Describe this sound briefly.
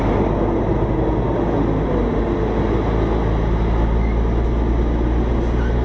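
Semi truck's diesel engine running at low revs with a steady low drone as the tractor-trailer creeps backward into a parking space.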